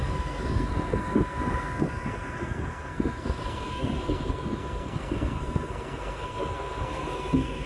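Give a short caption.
Pickup truck driving slowly across a bumpy pasture: steady engine and body rumble with a thin steady whine.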